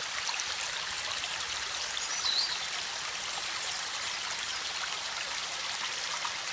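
A small, shallow stream running over stones: a steady rushing and trickling of water.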